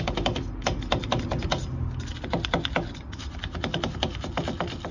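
Hand wire brush scrubbing a rusty steel wheel hub in rapid back-and-forth strokes, with a short pause about two seconds in. It is cleaning light surface corrosion off the hub face.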